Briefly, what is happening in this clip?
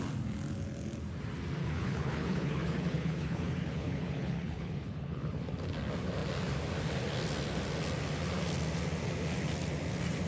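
Many racing ATV (quad) engines running hard together, a continuous engine noise with revs that rise and fall as they accelerate.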